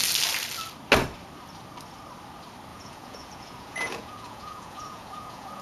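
Heavy rain falling in a downpour, a loud steady hiss that fades out about half a second in and is cut off by a sharp click. After that the background is much quieter, with faint short chirps repeating several times a second.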